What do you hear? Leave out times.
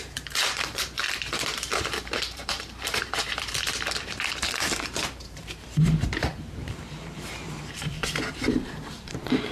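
Foil wrapper of a Pokémon XY Flashfire booster pack crinkling as it is handled and torn open by hand.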